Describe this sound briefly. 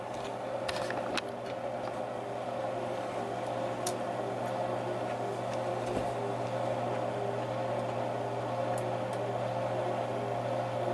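Presto Pizzazz rotating pizza oven running.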